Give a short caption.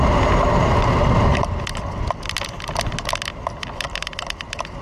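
Riding a bicycle along a city bike lane, heard from a camera on the bike: wind rumbling on the microphone, sharp clicks and rattles as the bike goes over bumps, and the wash of car and motorbike traffic passing alongside, swelling and fading.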